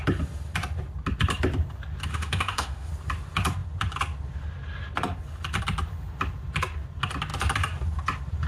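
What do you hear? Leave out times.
Typing on a computer keyboard: runs of quick key clicks broken by short pauses, over a low steady hum.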